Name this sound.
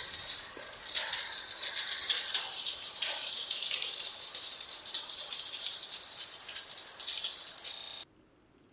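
rain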